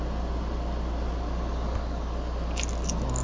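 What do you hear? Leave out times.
Steady low hum of a window air conditioner running.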